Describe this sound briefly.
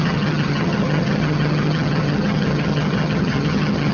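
Mercedes-Benz truck diesel engine idling steadily while a smooth-running test runs on its CDI2 control unit. The idle speed is wandering, and the diagnosis finds leaking injectors on cylinders one and four.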